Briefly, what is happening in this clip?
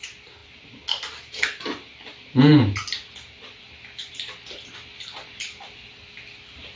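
Soft wet clicks and tearing of ripe apricots being pulled apart by hand and their pits prised out, in small irregular bursts.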